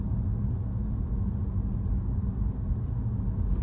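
Steady low road rumble and tyre noise inside the cabin of a BMW electric car driving at speed.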